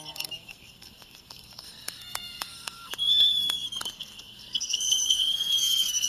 Laysan albatross dancing ... Sand Island ... Midway Atoll ... sky moos ... whinnies ... yaps ... whistles ... whinnies ... the full sounds of associated display ... lavalier mics either side of a furry table tennis bat used as a baffle ... calls from bonin petrels ... warm with a slight breeze ...
United States, 14 March